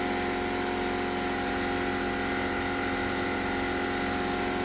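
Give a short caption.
Gasoline-powered jumping-jack tamping rammer running at full throttle, compacting soil, with a steady engine note.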